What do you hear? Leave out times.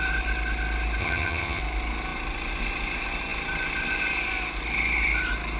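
Racing kart engine heard onboard at speed, its note rising and falling as the kart brakes and accelerates through corners, with wind rumbling on the microphone.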